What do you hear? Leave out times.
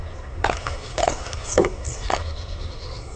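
Small songbirds chirping and trilling in woodland.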